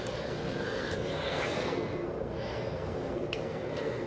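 A steady rustle of handling, with a few light metallic clicks, as the front brake caliper is worked off the disc and away from the fork leg.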